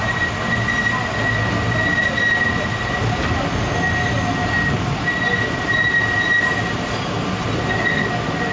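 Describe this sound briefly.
Alishan Forest Railway narrow-gauge train's wheels squealing as it rounds a tight curve, a high steady squeal that swells and fades over the low rumble of the carriages.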